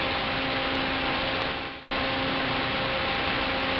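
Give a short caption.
Steady electrical hiss and hum with several faint steady whine tones.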